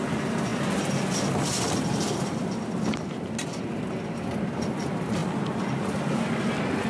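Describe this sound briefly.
Inside the cabin of a 1968 GMC PD-4903 coach cruising on the highway: its Detroit Diesel two-stroke V8 runs steadily under a haze of road and wind noise.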